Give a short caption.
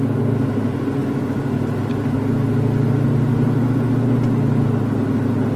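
Dodge Magnum R/T's 5.7 HEMI V8 through a Flowmaster American Thunder exhaust, heard from inside the cabin with the windows down while driving in town.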